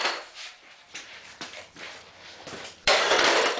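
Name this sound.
vacuum cleaner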